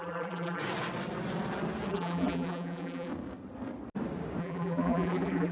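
Military jet aircraft passing overhead: loud jet engine noise that eases a little, drops out for a split second about three and a half seconds in, then swells again.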